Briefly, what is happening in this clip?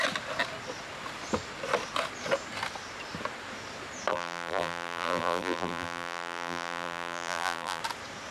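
A knife chopping into and splitting a green bamboo pole.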